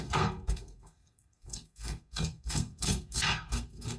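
A quick, irregular series of sharp knocks and clicks, about a dozen in all, loudest about a third of a second in and again just past the middle.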